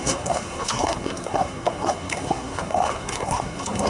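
A man chewing a piece of skate nose (hongeo-ko), the cartilage making short, irregular crunching clicks, picked up close by a lapel microphone.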